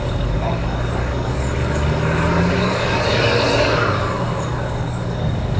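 A road vehicle passing: a rush of noise that swells from about two seconds in, peaks near four seconds and fades away, over a steady low hum. Faint, short high chirps run throughout.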